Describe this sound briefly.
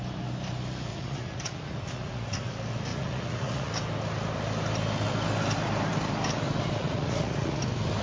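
Heavy diesel lorry engines passing close by on a road. The first lorry's engine runs steadily.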